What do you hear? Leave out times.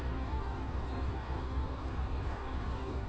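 Komatsu SA6D140HE-2 common-rail diesel engine of a JR Shikoku 1500 series railcar idling steadily, heard from inside the cabin.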